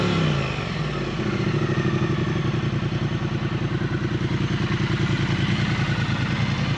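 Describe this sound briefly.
2022 Triumph Street Twin's 900 cc parallel-twin engine idling.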